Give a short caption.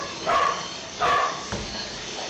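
Dogs barking and yipping loudly in quick runs of short calls.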